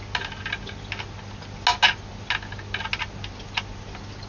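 Small plastic clicks and taps of an audio cable plug being worked against the socket of a live microphone kit's box, with one sharp click about two seconds in. The plug is not going in.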